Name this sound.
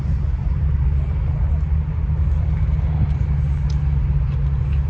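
rumble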